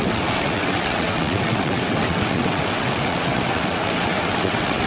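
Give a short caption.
Waterfall running full after a typhoon: a loud, steady rush of falling water.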